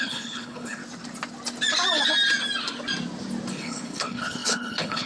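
Chickens clucking and calling, with a few sharp knocks, the loudest about five seconds in.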